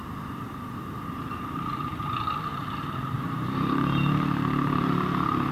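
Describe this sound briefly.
Motorcycle engine running steadily while riding through city traffic, with the hum of the surrounding vehicles.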